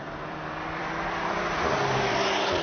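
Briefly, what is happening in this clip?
2024 Audi S3's turbocharged 2.0 TFSI four-cylinder engine and exhaust as the car drives up under steady throttle. The engine note grows louder.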